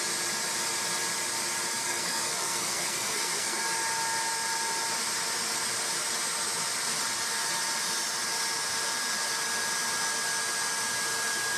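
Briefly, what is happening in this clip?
KRMX01 CNC router spindle running steadily while its bit cuts the profile of a laminated wood grip blank, a constant machine whine with a few faint held tones over the cutting noise.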